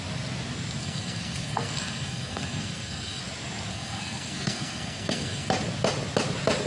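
Seven sharp, quick knocks of a coconut-shell spoon against a bamboo tube as the filling is packed down into it. They start a little past halfway and come about three a second, over a low steady hum.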